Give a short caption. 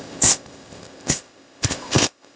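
Stick arc welder tacking thin steel wire and steel balls: about nine short, sharp arc bursts, each struck and broken off at once, with near silence between them.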